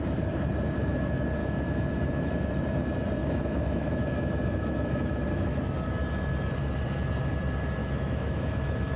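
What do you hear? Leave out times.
Helicopter in flight heard from inside the cabin: a steady, loud drone of engine and rotor with a few steady whining tones above it.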